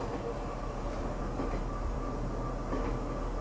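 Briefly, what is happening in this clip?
Tokyo Metro 8000 series chopper-controlled train running, heard inside the car.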